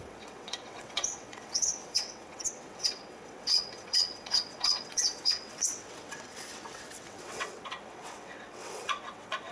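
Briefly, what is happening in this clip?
Small metallic clicks and taps of exhaust pipe flanges and nuts being handled and threaded on by hand.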